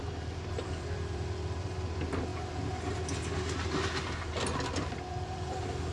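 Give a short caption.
Takeuchi mini excavator running, its diesel engine steady with a hydraulic whine that comes and goes as the arm moves.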